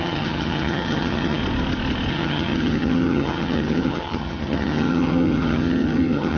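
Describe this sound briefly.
A fuel-injected two-stroke enduro dirt bike being ridden through sand.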